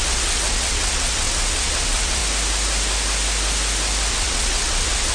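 Steady hiss of the recording's background noise with a low, constant hum underneath; nothing else sounds.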